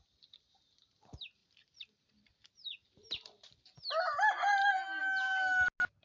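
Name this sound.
rooster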